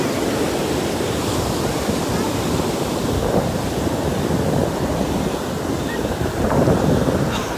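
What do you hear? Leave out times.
Ocean surf washing through shallow, foamy water, with wind on the microphone.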